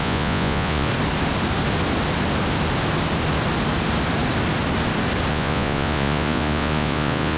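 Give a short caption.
Autogyro in steady cruise flight: a constant rush of airflow noise with the engine's low, even drone beneath it, unchanging throughout.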